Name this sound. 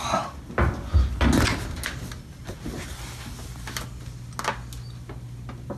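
object handling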